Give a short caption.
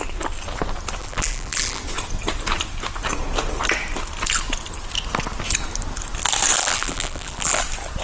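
Close-up crunching and chewing of a Taco Bell Doritos Locos hard taco's nacho-cheese shell, a dense run of small sharp crunches.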